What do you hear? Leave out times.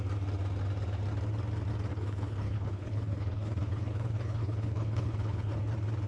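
Jet sprint boat engine idling steadily, with a few short rises in pitch from light throttle blips.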